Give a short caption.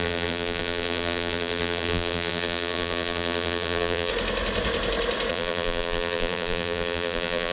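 Four-cylinder petrol engine of a 2014 Hyundai Sonata Hybrid running steadily at idle, heard from close over the open engine bay.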